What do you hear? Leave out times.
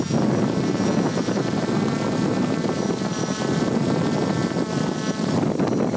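Hexacopter's six electric motors and propellers buzzing steadily, heard close up from the phone carried on board, with a thin high whine running over the top.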